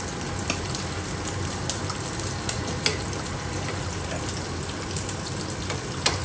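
Spinach sizzling in a frying pan in its own released liquid as it is stirred with a wooden spatula, a steady frying hiss with now and then a sharp click of the spatula against the pan.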